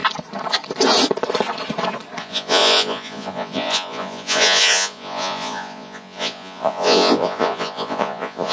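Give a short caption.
Food-preparation handling noises: a dense run of scrapes and clicks, louder and softer by turns, over a faint steady hum.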